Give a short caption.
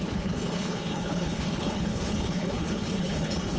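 A steady low hum over faint background noise, with a few small faint ticks.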